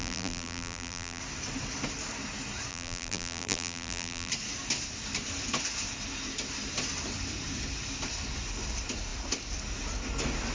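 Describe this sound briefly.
Passenger train coach running along the track, its wheels clicking over the rail joints amid a steady rumble and rattle.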